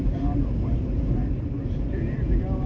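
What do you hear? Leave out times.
Car cabin road noise while driving on a highway.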